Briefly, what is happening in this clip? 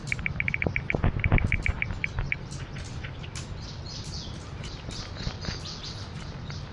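Smartphone on-screen keyboard tap sounds as a search is typed.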